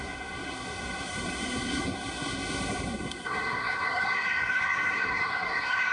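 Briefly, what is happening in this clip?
Ambulance siren: a faint rising and falling wail mixed with wind and traffic noise.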